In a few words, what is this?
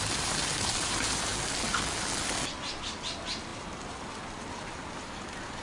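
boiling stew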